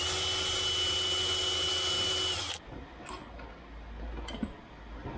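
Cordless drill-driver running at a steady speed for about three seconds while fastening transom wheels to the raft's transom, then cutting off. A few light clicks of hand work on the metal wheel bracket follow.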